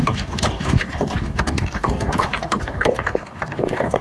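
Water lapping and splashing irregularly against the hull of a small sailboat, with wind rumbling on the microphone.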